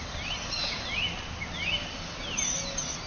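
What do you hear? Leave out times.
Several songbirds chirping and singing in a tree in the morning: a busy mix of short high chirps, quick trills of evenly spaced notes and whistled slurs, some loud and close, others fainter. The low end is filtered out, so street traffic is barely heard.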